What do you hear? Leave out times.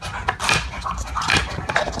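A Chihuahua eating from a wooden puzzle feeder: bouts of rapid clicking and crunching as it noses and paws at the wooden pieces and chews its food, with quieter pauses between the bouts.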